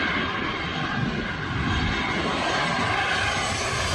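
Passenger airliner's engines running loud and steady: a deep rumble with a rushing hiss that grows brighter toward the end.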